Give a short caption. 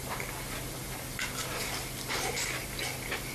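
A person chewing and biting into karaage (Japanese fried chicken) and rice, with scattered soft clicks and occasional breaths through the nose.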